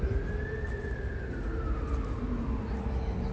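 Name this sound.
siren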